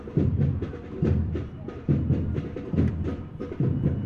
Chesterfield, Queens Park
Drumming during Garden of Light event in Queens Park in Chesterfield